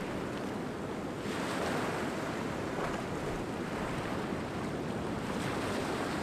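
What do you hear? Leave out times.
Small waves breaking around rocks and washing up a sandy shore.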